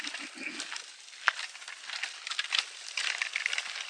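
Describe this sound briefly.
Footsteps crunching and scuffing on a dirt and gravel trail, uneven.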